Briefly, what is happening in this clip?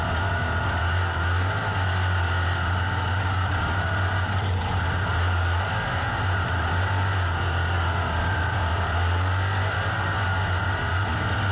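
Onboard sound of a dirt-track open-wheel race car's engine running hard through a heat race, a loud continuous engine note that rises and falls slightly through the turns, with the other cars running close around it.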